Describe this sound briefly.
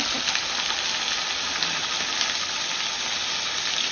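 Meat and vegetables frying in a pan on a portable gas stove.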